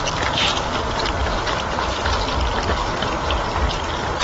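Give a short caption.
Dogs chewing and gnawing chunks of cooked pork, with faint, irregular clicks and crunches over a low rumble.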